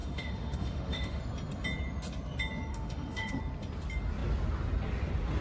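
A train passing close by: a steady heavy low rumble with a string of sharp metallic clicks and short ringing tones, about two a second, that stop about three and a half seconds in.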